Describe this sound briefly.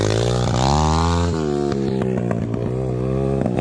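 Apollo RFZ 150 dirt bike's single-cylinder four-stroke engine revving hard in repeated bursts.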